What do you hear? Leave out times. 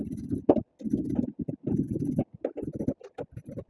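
Hand tools working the screws that hold a pickup's plastic wheel well liner: short bursts of clicking and scraping with brief pauses between them.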